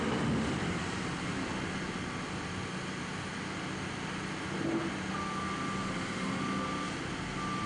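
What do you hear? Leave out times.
Caterpillar 330F hydraulic excavator's diesel engine running under load as its demolition grapple tears into a brick wall, with several crashes of falling masonry.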